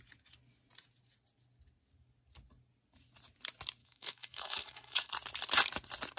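A foil trading-card pack (2021 Panini Prestige football) being torn open and crinkled in the hands, starting about three and a half seconds in and getting louder toward the end. Before that, only a few faint clicks of handling.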